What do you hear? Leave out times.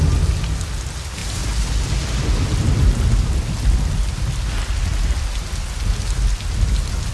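Heavy rain pouring.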